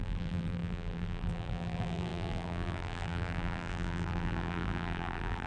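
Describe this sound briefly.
Road traffic: cars driving on a wet, slushy city road, engines humming and tyres hissing.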